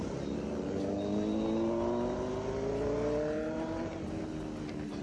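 Motorcycle engine pulling under steady acceleration, its pitch rising smoothly for about three seconds and then levelling off.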